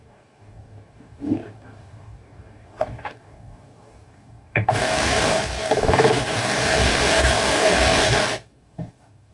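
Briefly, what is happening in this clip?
Ashford drum carder being hand-cranked, its carding drums turning as merino fibre is fed in.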